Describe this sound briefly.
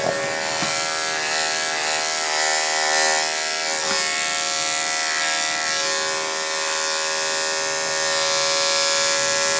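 Electric pet grooming clippers running with a steady motor hum that holds the same pitch throughout, trimming a small dog's face.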